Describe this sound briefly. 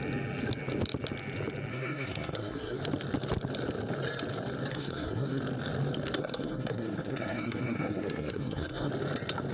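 Mountain bike ridden slowly along a leafy dirt trail: a steady rumble from the knobby tyre and bike over the ground, with frequent sharp clicks and knocks from bumps and twigs.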